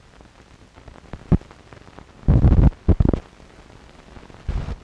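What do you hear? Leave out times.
Crackle and hiss from the run-out of an old film soundtrack, full of small clicks.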